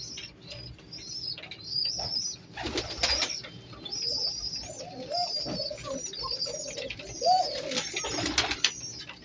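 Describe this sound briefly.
Domestic pigeons in a loft cooing.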